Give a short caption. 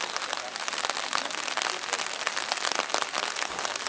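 Steady rain pattering close to the microphone, dense fine drop hits.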